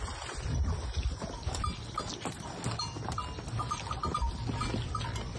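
Cattle, water buffalo and people walking over dry, stony ground, with scattered footfall clicks and short high clinks repeating irregularly.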